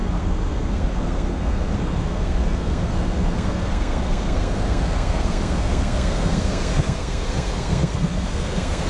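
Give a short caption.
Steady rushing of the Henrys Fork's rapids and Upper Mesa Falls.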